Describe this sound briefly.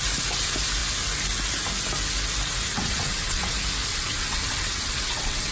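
Whole chicken frying in butter in a nonstick wok: a steady sizzle with a few faint crackles.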